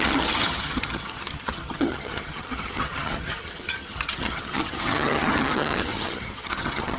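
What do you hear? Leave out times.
Salsa Rustler full-suspension mountain bike descending a steep, muddy trail: tyres hissing and crunching through wet dirt, with the chain and frame rattling over the bumps and wind rumbling on the microphone. It gets louder in stretches.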